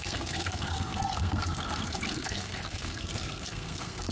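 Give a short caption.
Kitchen tap running steadily into a stainless-steel sink while raw fish pieces are rinsed by hand under the stream, with a few short knocks scattered through.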